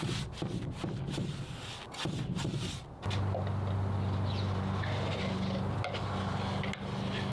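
Paintbrush strokes scratching over a bare wood board as a wood-ageing stain is brushed on. About three seconds in, a louder steady low hum takes over.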